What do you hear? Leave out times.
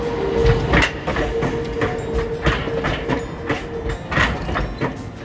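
Hiroshima Electric Railway streetcar wheels running over the special trackwork at a curve and junction, knocking irregularly over the rail joints and crossings.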